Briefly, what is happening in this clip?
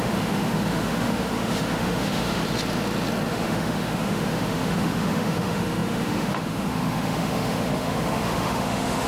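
Engine running at a steady speed, driving the hydraulically powered belt conveyor of a Mid State field/nut elevator.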